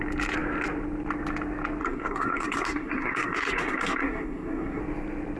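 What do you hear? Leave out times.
Kitchen handling sounds from utensils, a bowl and packaging: a couple of sharp knocks.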